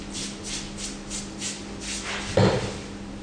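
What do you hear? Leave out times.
A sponge rubbing over the surface of a plaster cast head in many short strokes.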